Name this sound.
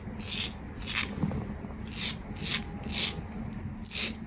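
straight razor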